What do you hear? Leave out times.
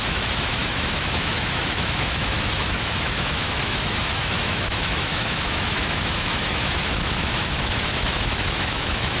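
Steady hiss of shortwave radio static from a software-defined radio receiver tuned across the HF bands. The uploader takes this noise for mysterious man-made interference.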